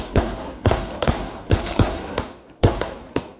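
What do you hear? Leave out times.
Multi-shot aerial fireworks going off: quick clusters of sharp bangs and crackles.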